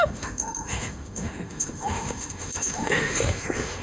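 A woman's laugh trailing off, then soft crunching and rustling in deep snow with a few faint, short whines from a dog.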